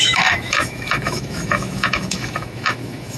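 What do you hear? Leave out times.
Scattered light clicks and scrapes from a long-handled plastic cat brush being worked through cage bars, loudest in a few short clusters.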